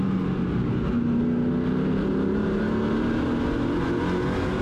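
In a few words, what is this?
race truck engine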